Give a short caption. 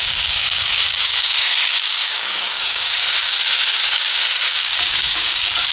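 Cubed beef searing in a hot cast iron skillet, a loud steady sizzle, with sliced peppers and onions added to the pan.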